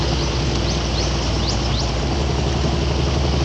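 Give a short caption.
Motorboat engine running steadily: a low, even drone with a hum, over a haze of water and wind noise. A few short, faint high chirps come through now and then.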